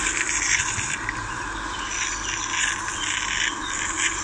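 Small live-steam model locomotive running slowly close by: a steady hiss with soft, uneven puffs.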